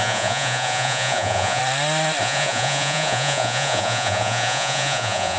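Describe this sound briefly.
Two-stroke chainsaw cutting into a large tree trunk.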